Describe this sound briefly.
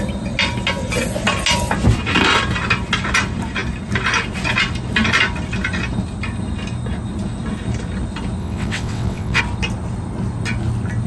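Red-hot 8670 high-carbon steel blade quenched in a quench-oil tank.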